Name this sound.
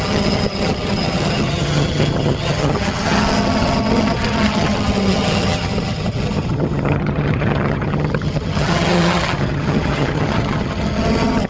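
aircraft motor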